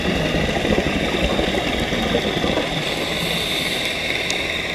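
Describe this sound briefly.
Scuba diver's regulator breathing underwater.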